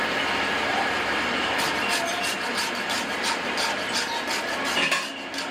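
Flat hand file rasping against a threaded metal rod turning in a lathe, in quick strokes about four a second that start about one and a half seconds in and stop about three seconds later, over the lathe's steady running.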